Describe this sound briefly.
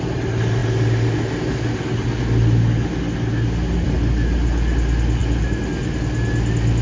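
Avanti West Coast Class 221 Super Voyager diesel-electric train running alongside the platform, its underfloor diesel engines giving a steady low drone with rumble from the train's passage.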